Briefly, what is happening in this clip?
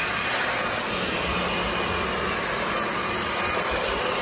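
Oraimo bendable cordless stick vacuum running steadily on its auto suction setting as its powered floor head is pushed across a rug: an even rushing hum with a faint steady whine.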